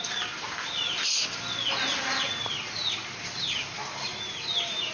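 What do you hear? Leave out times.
Birds chirping.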